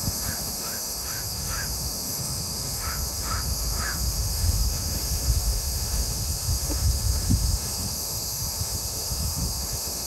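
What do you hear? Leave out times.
Steady high-pitched chorus of crickets or other insects over a riverbank.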